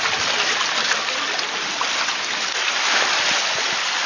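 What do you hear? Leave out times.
Running water.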